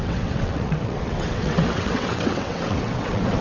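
Steady rushing noise with a low rumble, growing slowly louder.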